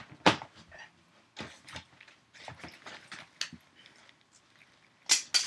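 Rummaging in a plastic storage tote: a string of knocks, clacks and rustles as things are moved about, with a sharp knock about half a second in and another near the end.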